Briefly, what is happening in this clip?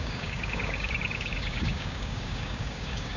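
Birds chirping in short high calls.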